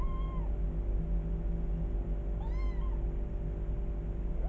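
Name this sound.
cat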